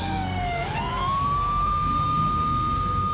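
An emergency vehicle siren wailing: its pitch slides down, sweeps back up about half a second in, holds high, and begins to fall again near the end.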